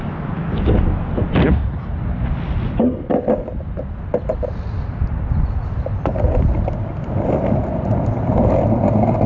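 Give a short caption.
Skateboard rolling on pavement on a shredded wheel.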